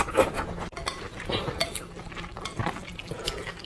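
Close-miked mouth sounds of eating saucy wide flat noodles: wet slurping and chewing, with a string of irregular smacking clicks.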